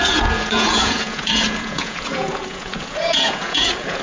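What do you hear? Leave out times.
Chili sambal sizzling as it fries in a metal wok, while a metal spoon stirs it, scraping across the pan several times.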